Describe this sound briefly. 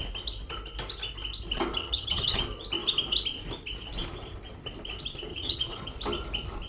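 Black-headed European goldfinches twittering: many short, high chirps repeating throughout.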